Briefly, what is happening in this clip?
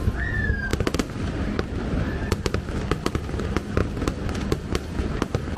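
Aerial fireworks display: a dense, unbroken stream of shell bursts and crackling, many reports overlapping.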